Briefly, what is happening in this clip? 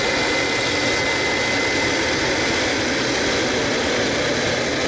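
Boeing 777-300ER's GE90-115B turbofan jet engines running steadily at taxi power as the airliner taxis, a continuous jet rumble with a high whine over it.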